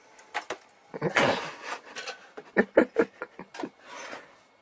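Cat pawing at a plastic CD player: a string of sharp clicks and knocks, with a louder noisy burst of about a second near the start.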